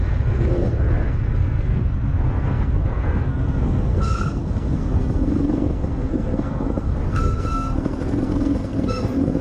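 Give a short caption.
Dirt bike engine revving up and down through the gears as it rides a rough trail, with wind rush on the microphone and occasional knocks and rattles from the bumps.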